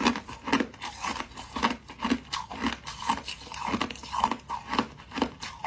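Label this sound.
ice chewing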